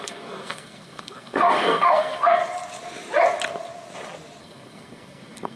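A dog barking: a quick run of about five short barks from about one and a half seconds in to about three seconds in.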